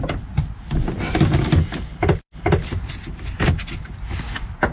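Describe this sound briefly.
Ratchet wrench clicking and knocking as the bolts of a Toyota Tacoma's rear seat bracket are loosened and pulled out, with metal clinks of tools and bolts.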